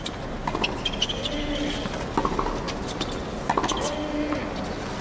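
Tennis rally on a hard court: a tennis ball struck by rackets four times, crisp strokes about a second and a half apart.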